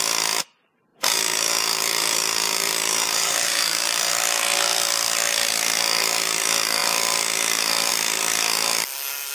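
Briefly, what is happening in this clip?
Makita 18V brushless subcompact 3/8-inch impact wrench driving a wood auger bit into a tree trunk, running under load on high.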